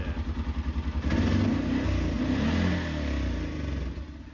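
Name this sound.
UTV engine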